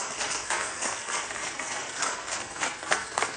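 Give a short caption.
Audience applauding.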